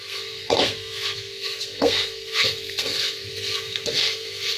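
Metal spoon stirring dry poha in a metal kadhai with a little hot oil, scraping through the flakes and knocking against the pan several times, the sharpest knocks about a second in and at two seconds. A steady hum sits underneath.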